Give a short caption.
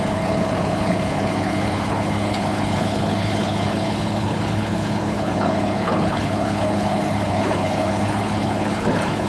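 Hydraulic excavator's diesel engine running steadily, with several bursts of crunching and clatter from demolition debris as the building is pulled apart.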